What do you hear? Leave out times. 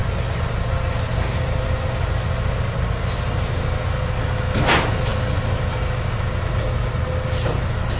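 Heavy earthmoving machinery on a building site running steadily with a low engine rumble and a steady hum, broken by a few sharp knocks.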